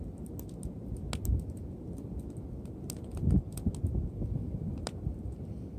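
Wood campfire crackling: scattered sharp pops over a steady low rumble, with a dull thud about three seconds in.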